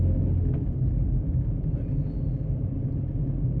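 Steady low engine and road rumble inside a van's cab while driving, a little heavier in the first second.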